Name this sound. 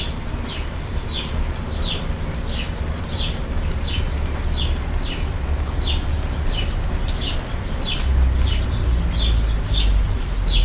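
bird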